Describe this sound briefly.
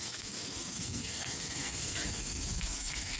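Pop-up spray heads of an automatic lawn sprinkler system spraying water in fans across the grass: a steady hiss.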